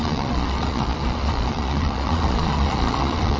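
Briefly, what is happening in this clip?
Diesel engine of a heavy tractor truck running steadily at crawling speed, pulling a lowboy trailer loaded with a D10 bulldozer: a low, even rumble with a hiss over it.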